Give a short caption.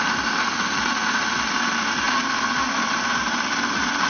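Electric blender running at full speed, wet-grinding chopped tomatoes, mint, green chillies and onion with a little water into chutney.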